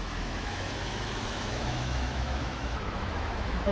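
Steady city street traffic noise: a low rumble of cars with no single event standing out.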